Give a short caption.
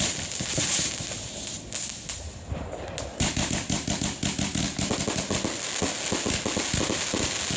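Fireworks going off in rapid volleys of bangs, with crackling stars.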